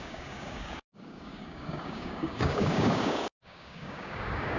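Small waves breaking and washing up a sandy beach, with wind gusting on the microphone. The sound drops out briefly twice.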